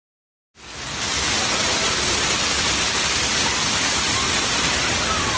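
Waterfall: water pouring over a rock ledge and splashing down in a steady rush, starting abruptly under a second in.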